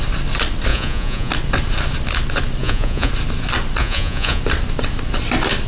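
A deck of tarot cards being shuffled by hand: a run of light, irregular card clicks, several a second.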